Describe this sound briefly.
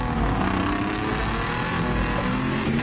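Off-road 4x4 mud trucks' engines revving hard while driving through a mud pit, the engine pitch rising and falling repeatedly over a constant low rumble.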